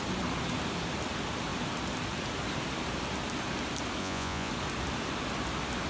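Steady rain falling: an even hiss with scattered light drop ticks.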